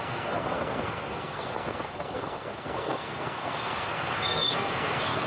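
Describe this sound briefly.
Dense motor-scooter and car traffic heard from a moving motorbike: a steady mix of small engines and road noise.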